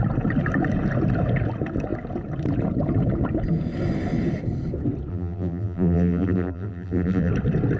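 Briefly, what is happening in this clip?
Scuba diver breathing through a regulator underwater.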